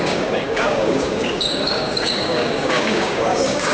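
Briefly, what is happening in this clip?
Fencers' footwork on a metal piste in a large hall: sneaker soles squeaking briefly several times and feet stamping in sudden knocks, over a steady murmur of voices echoing around the venue.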